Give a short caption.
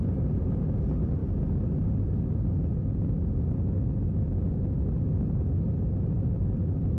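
Airliner cabin noise during the takeoff and climb: a loud, steady, low rumble of jet engines and rushing air, heard from inside the cabin, with a faint steady hum.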